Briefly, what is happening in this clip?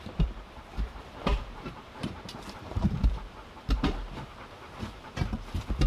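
Shovel digging a hole in forest soil beside a post: irregular chops and scrapes of the blade into the dirt, a couple of dozen strokes with uneven gaps.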